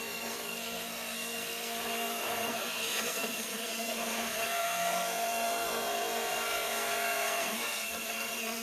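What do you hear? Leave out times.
Electric motors of a home-built gyroscopic inertial thruster running, a steady mechanical whir with several hums and whines.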